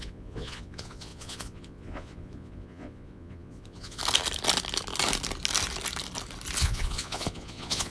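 Foil wrapper of a Panini Select football card pack crinkling loudly as it is torn open by hand, starting about three and a half seconds in after a few light rustles and taps.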